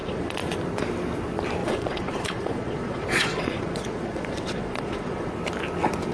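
A dog biting and chewing a stuffed plush toy: a handful of faint, scattered clicks and crunches, the sharpest about two and a half seconds in.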